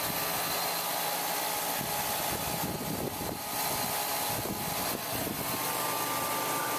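Rheem RANL 4-ton air-conditioning condenser running steadily, its compressor and condenser fan making a constant whir with a couple of faint, steady high tones, under load while it is charged with refrigerant.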